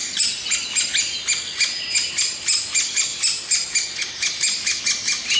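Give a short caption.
Great spotted woodpecker nestlings begging from the nest hole.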